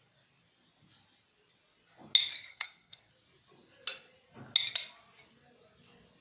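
Metal spoon clinking against glass bowls as jelly cubes are scooped and set into a trifle. There are five sharp clinks between about two and five seconds in, with quiet in between.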